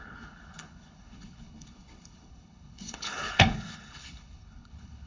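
Long-handled socket wrench being worked on the nut of a steering bell crank: mostly quiet, then a short scraping rattle about three seconds in that ends in one sharp metallic clack.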